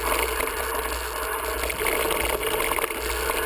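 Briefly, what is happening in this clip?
Mountain bike riding down dirt singletrack: wind buffeting the camera's microphone as a steady rumble, with the hiss of tyres on dirt and scattered knocks from the bike bouncing over rough ground.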